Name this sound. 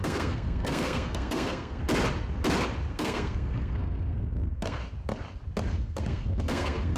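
fireworks cake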